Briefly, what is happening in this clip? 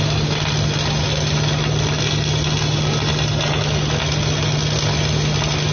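Wire-feed (MIG) welding arc: a steady, continuous crackle and sizzle as the bead is laid, over a constant low hum.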